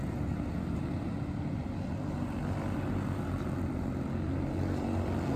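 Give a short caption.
A pack of quarter midget race cars racing around a small oval, their small engines buzzing together in a loud, steady drone that swells and fades a little as cars pass.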